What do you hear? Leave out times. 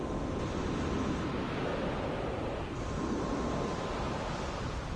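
Wind rushing over the microphone of an action camera in flight under a paramotor wing, swelling and dipping in gusts.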